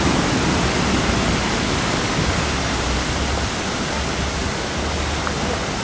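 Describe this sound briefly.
Heavy ocean surf breaking over black lava rocks: a continuous rush of white water that swells as waves crash.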